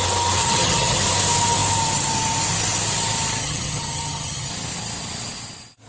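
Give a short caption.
Heavy box truck's diesel engine running and fading as the truck pulls away, a steady low hum with a thin whine that sinks slightly in pitch as it goes.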